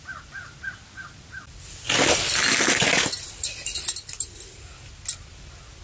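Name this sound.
camera handling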